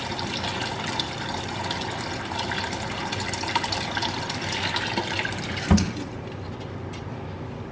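Kitchen tap running water into a cooking pot, filling it. A single knock comes just before the water stops, about two-thirds of the way through.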